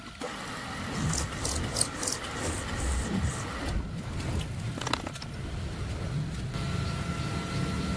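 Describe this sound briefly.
Milling machine spindle running while a drill bit cuts into a metal workpiece, with repeated scraping and metallic clatter from chips and handling of the part.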